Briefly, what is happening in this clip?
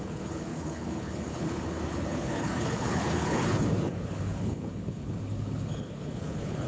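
Motorcycle riding along a road: its engine running, with wind and road noise and the sound of traffic around it.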